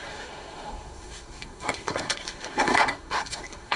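Hands handling small parts on a wooden workbench: stripped wire, a metal BNC connector and plastic radio casing, with faint clicks and rustles, one louder knock about three seconds in and a sharp click just before the end.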